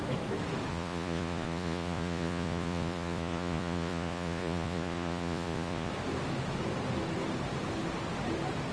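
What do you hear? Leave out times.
Rocky mountain stream rushing steadily over boulders and small cascades.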